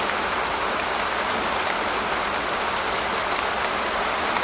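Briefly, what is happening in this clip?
Steady hiss of water noise, rain-like, with scattered faint ticks.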